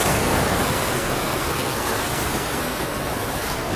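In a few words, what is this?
ocean waves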